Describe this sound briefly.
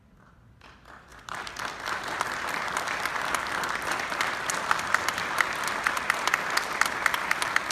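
The last of a string orchestra's final chord fades into a short hush.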